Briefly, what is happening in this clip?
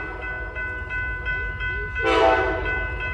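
Norfolk Southern freight locomotive's air horn sounding the grade-crossing signal: two long blasts and a short one.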